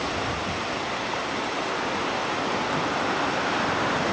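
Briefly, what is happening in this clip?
Steady rush of a waterfall pouring down onto a bed of rocks.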